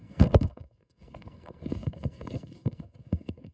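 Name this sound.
camera handling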